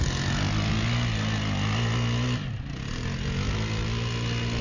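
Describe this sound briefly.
Sport quad (ATV) engine revving hard as the quad slides through turns in loose sand.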